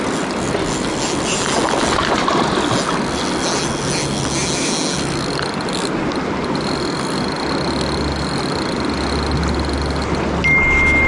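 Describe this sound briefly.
River current rushing steadily past the bank.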